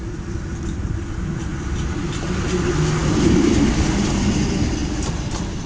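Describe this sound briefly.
PKP SM42 diesel-electric shunting locomotive passing close by.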